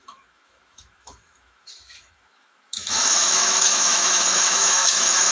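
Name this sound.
spice grinder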